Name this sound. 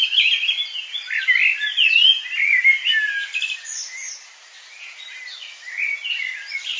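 bird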